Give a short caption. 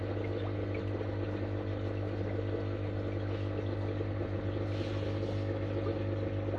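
Aquarium air pump (aerator) running with a steady low hum, its air bubbling and splashing up through a sponge filter's lift tube.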